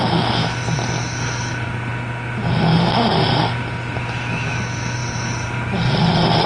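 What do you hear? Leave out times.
A sleeping pug snoring.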